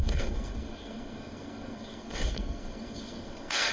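Two brief whooshing noises about two seconds apart, then a single sharp hand clap near the end.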